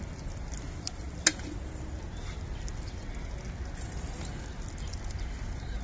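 A steady low rumble with faint scattered ticks, and one sharp click about a second in.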